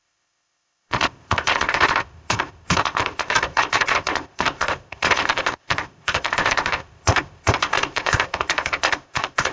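Rapid runs of sharp typing-like clicks, as of a computer keyboard, broken by short gaps of dead silence; they begin about a second in and stop near the end.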